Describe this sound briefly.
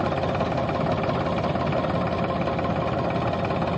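Sonalika DI 745 III tractor's three-cylinder diesel engine running steadily.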